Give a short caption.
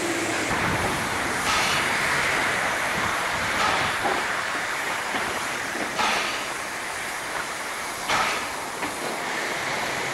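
Steam locomotives hissing steadily, with irregular sharp metallic clanks and knocks.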